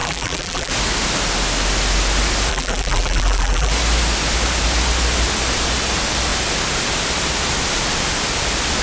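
Steady hiss of recording noise with a low hum underneath, swelling slightly in the middle; no clicks or other distinct events.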